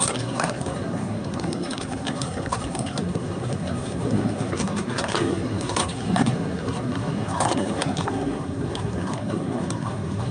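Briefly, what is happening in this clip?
German Shepherd chewing raw chicken legs.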